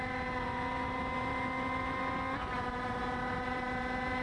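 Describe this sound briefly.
Kreidler racing motorcycle's small two-stroke engine at full throttle, pulling hard out of a corner and down a straight. Its high, buzzing note climbs steadily, dipping briefly at each of several upshifts.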